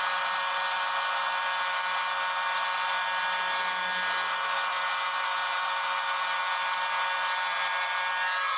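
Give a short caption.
Small handheld electric mini blower running steadily, a motor whine over a rush of air, as it blows wet acrylic pour paint outward into a bloom.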